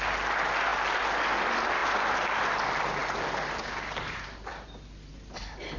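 Audience applauding, dying away about three-quarters of the way through, followed by a few faint knocks near the end.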